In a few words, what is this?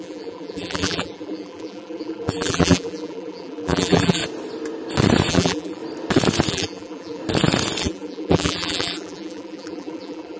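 welding arc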